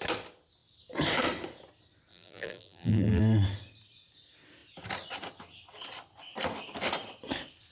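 Metal spanners clinking and tapping against the engine in short, irregular clicks. A brief low hum of a man's voice, the loudest sound, comes about a third of the way in.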